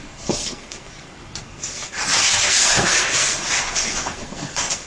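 Large sheets of print paper sliding and rustling as prints are moved off a stack: faint, with a soft sliding hiss about two seconds in that lasts a second or so, and a few light taps of paper.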